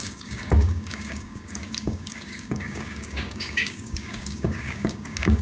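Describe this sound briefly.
A hand mixing and squeezing a wet batter of boiled noodles, gram flour and mashed potato in a plastic bowl, making irregular wet squelches and clicks.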